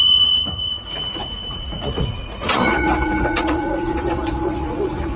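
Tram gong struck about two and a half seconds in, ringing on with several clear tones that fade at different rates, the lowest lasting longest. The ring of an earlier strike fades at the start, over the low rumble of the moving tram.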